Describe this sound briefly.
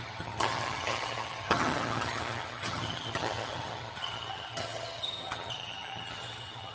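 Badminton rally.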